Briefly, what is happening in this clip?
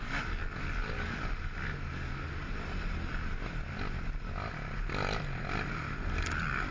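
Can-Am DS450 race quad's single-cylinder four-stroke engine running hard at racing speed, heard from the rider's helmet, with scattered sharp clicks as dirt and small stones strike it.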